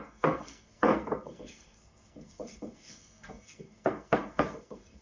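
Irregular dull knocks and taps, about two or three a second, as dough is pressed by hand into a metal baking tray. The knocks are softer in the middle.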